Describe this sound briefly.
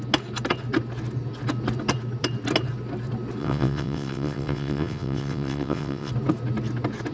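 Ratchet wrench clicking rapidly as a bolt on the steel tail-lamp bracket is turned, in quick repeated bursts, over a steady low hum.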